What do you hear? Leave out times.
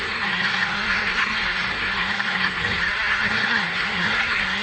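F550 hexacopter's six brushless motors and propellers whirring steadily in flight, a constant hum with a higher whine above it, heard close up from a camera mounted on the frame.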